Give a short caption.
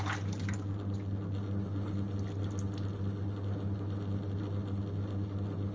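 Electric potter's wheel running with a steady low hum while fingers work wet clay on the spinning pot.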